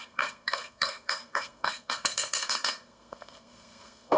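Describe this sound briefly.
Silicone spatula stirring and mashing grated sweet potato with potato starch in a glass bowl: soft, rhythmic scrapes and knocks against the glass.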